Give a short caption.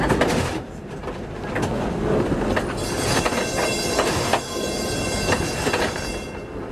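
Lisbon tram rumbling along its rails, heard from on board, with short knocks over the rail joints.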